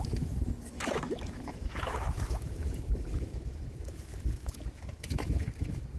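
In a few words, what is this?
water splash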